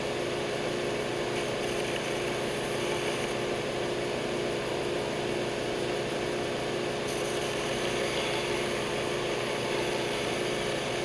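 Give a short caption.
Stationary edge belt sander running steadily with a hum, while the edge and rounded corners of a hardwood cutting board are held against the moving belt. A gritty sanding rasp swells now and then as the board is pressed on and shifted.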